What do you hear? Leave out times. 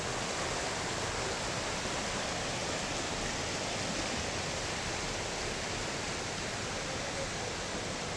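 Steady rush of a swollen mountain stream tumbling over rocks below a waterfall, running very hard with winter flow.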